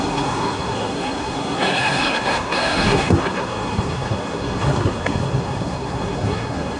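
Cabin noise of a Cessna 414 Chancellor's twin turbocharged piston engines and propellers during the landing rollout. About two seconds in, a short high beeping tone sounds in broken pulses, followed by a few low thumps.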